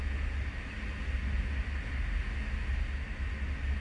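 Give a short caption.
Cruise ship underway at sea: a steady low rumble from the ship with a constant rushing hiss of wake water and wind.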